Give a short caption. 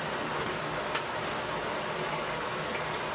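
Chicken legs deep-frying in hot oil in an iron kadai.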